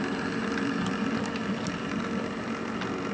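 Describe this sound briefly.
OO gauge model diesel locomotive hauling a rake of open wagons along the track, a steady engine-like drone with light wheel clicking.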